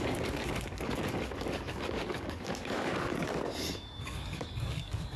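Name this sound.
plastic bag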